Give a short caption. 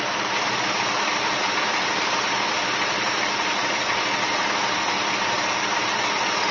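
Ready-mix concrete truck's diesel engine idling steadily.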